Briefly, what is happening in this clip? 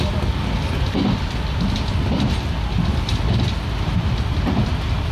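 Nankai electric commuter train running at speed, heard from inside the front car behind the driver's cab: a steady low rumble with frequent clicks of the wheels going over rail joints.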